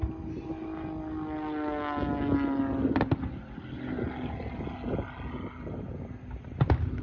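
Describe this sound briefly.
Propeller airshow plane's engine droning overhead.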